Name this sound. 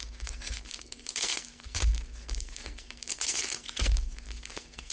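card pack wrapper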